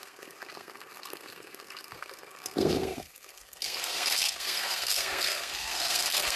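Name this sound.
running water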